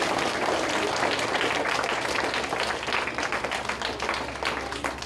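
A room full of elementary schoolchildren applauding: dense clapping that gets quieter and thins out toward the end.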